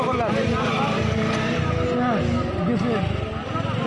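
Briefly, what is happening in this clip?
A small commuter motorcycle's engine running at low revs as it is ridden slowly through tight turns, with men's voices talking and calling over it.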